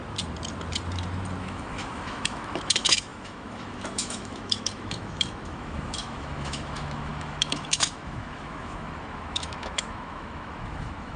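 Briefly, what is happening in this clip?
Metal carabiners of a climbing safety lanyard clicking and clinking now and then as they are unclipped and clipped onto a tall ship's rigging, over a steady outdoor background noise.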